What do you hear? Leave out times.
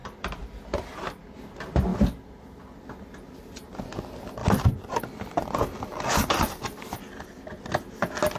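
Hands opening a cardboard trading-card hobby box packed with foil-wrapped card packs: scattered clicks and taps and rustling of cardboard and foil.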